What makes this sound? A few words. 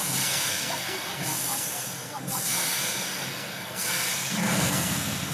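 show hiss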